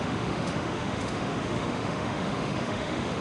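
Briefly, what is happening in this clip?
Fire trucks' engines running at idle.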